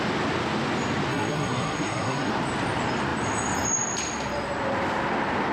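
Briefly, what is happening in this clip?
Steady road traffic: cars and trucks passing on a wet multi-lane road, with tyre hiss and engines.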